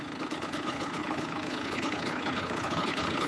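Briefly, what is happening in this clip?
Kawasaki KX100's two-stroke single-cylinder engine being warmed up.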